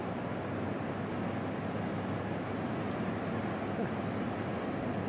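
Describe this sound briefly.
Steady rush of ocean surf breaking, with a faint tick or two.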